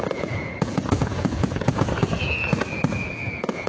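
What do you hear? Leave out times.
Fireworks finale barrage: dense, rapid bangs and crackling shell bursts with no pause, and three long falling whistles over it.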